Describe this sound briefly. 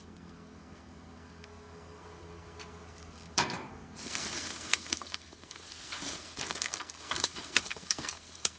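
Plastic garbage bags and rubbish being rummaged through and shoved about, crinkling and crackling in irregular bursts, over a steady low hum.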